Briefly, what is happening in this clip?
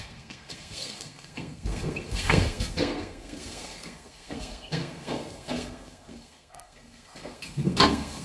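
Irregular knocks and clicks of an elevator's doors and cabin button panel being worked, mixed with people's voices.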